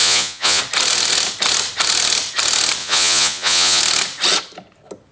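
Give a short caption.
Impact wrench hammering in repeated bursts, driving a two-jaw puller's forcing screw to press a CV joint's inner race off the axle shaft.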